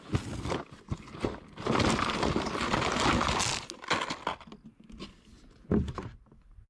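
Packaged fishing lures in plastic bags and blister packs crinkling and clattering as they are tipped and spread out on a wooden table, with many sharp knocks. The handling is busiest for a couple of seconds near the middle, there is one loud knock a little after that, and there is a short thud near the end.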